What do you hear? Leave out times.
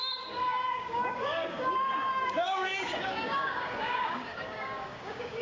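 Several high voices shouting and calling over one another at a water polo game, none clear enough to make out.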